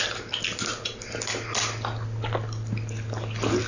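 Close-miked mouth sounds of a person chewing food: scattered wet clicks and smacks, over a faint steady low hum.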